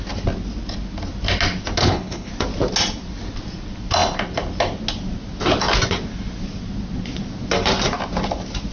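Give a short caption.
Irregular sharp plastic clicks, taps and rustling of computer cables and connectors being handled inside a desktop PC case, as an IDE ribbon cable's connector is pressed onto the motherboard header.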